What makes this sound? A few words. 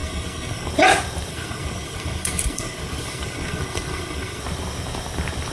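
dog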